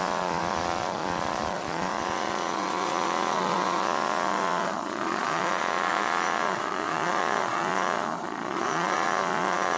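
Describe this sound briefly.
Toyan FS-V800 miniature V8 model engine running.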